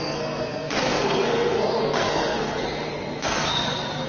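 Badminton rally: rackets striking the shuttlecock four times, about one hit every second and a quarter, each hit ringing on in the hall's echo. Shoes squeak on the court mat between hits.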